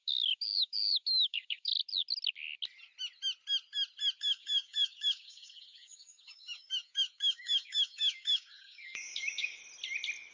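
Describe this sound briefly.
Birdsong: songbirds chirping and trilling.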